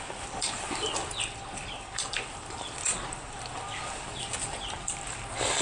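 Eating sounds: a metal spoon clinks sharply against a bowl and pot about six times at uneven intervals. Faint short high chirps sound in the background.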